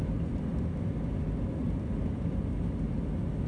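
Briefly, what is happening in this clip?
Jet airliner cabin noise heard from a window seat: a steady low rumble from the engines as the aircraft taxis and rolls along the runway.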